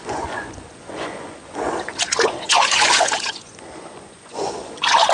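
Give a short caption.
Muddy water sloshing and splashing as hands work in the flooded mud around a sunken hand tractor's wheel.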